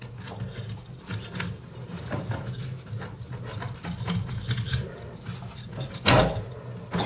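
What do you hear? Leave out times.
Braided stainless-steel faucet supply hoses and their metal nuts scraping and clinking against the mounting hole of a stone vanity top as they are pulled up through it. Scattered small clicks and rubs.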